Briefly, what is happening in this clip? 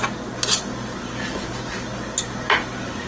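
Table knife sawing through cooked steak on a plastic cutting board, with scattered scrapes and light clicks of the knife and fork against the board and three sharper clicks standing out. A low steady hum runs underneath.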